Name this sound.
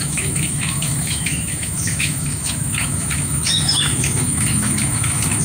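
bird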